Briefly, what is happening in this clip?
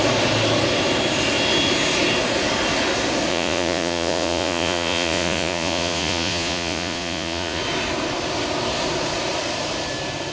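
Jet engines of a Boeing 757-200 running at low taxi power: a steady high whine over a rushing hiss, slowly growing fainter.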